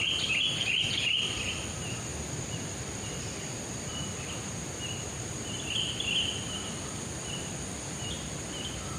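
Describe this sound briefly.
Kingfisher nestlings chirping: many faint, short, high chirps, with a few louder buzzy bursts of chirping.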